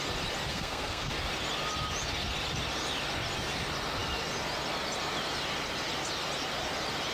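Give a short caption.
A large flock of small birds calling overhead: many overlapping short chirps and twitters run on without a break. A steady low hum of city traffic lies beneath them.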